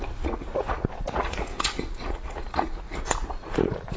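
Close-miked wet chewing and lip-smacking of soft, fatty braised pork belly, a string of irregular moist smacks and clicks from the mouth.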